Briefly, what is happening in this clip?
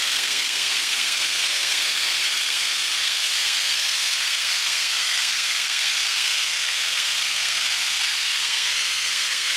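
HO scale freight train running fast on a spiral of track: the wheels of many cars rolling on the rails make a steady, loud hiss.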